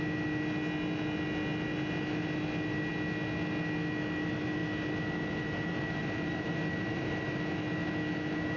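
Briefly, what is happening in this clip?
Cabin noise inside a Boeing 747-400 climbing after takeoff, heard from a window seat over the wing: the GE CF6-80C2 turbofans run steadily at climb power, a constant rush with a low hum and a thin high whine held level throughout.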